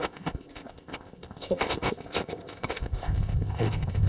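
New front brake pads being handled and seated into the caliper carrier beside the brake disc: a series of short clicks and clacks. About two and a half seconds in, a steady low hum comes in and grows louder.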